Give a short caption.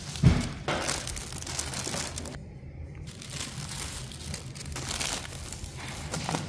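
Blue tissue paper crinkling and rustling in irregular spells as it is unfolded and handled.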